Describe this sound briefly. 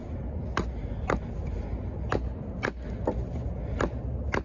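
Oerla OLK-033RD fixed-blade clip-point hunting knife, 420HC steel blade, chopping into a small piece of hard wood.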